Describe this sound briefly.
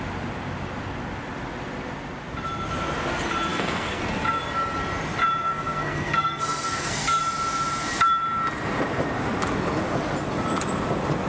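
Pneumatic-tyred guided trams running on a city street: a steady rumble of tyres and motors that swells as a tram approaches, with road traffic.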